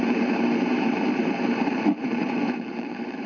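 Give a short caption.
Sears SEEK AM/shortwave tuner module playing through its speaker just after being switched on.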